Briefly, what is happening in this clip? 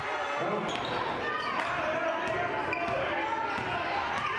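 A basketball being dribbled on a hardwood gym floor, with indistinct players' and spectators' voices calling out throughout in the gym.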